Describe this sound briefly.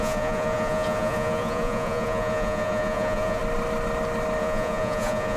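Tractor engine running steadily while pulling a reversible plough that is marking out a back furrow.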